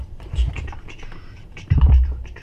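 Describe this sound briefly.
Cardboard hard-drive retail box being handled and turned over: scattered clicks, taps and scrapes, with a few dull thumps.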